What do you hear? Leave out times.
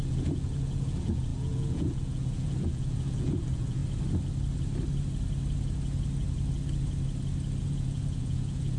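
A car engine idling steadily, heard from inside the cabin of a Porsche.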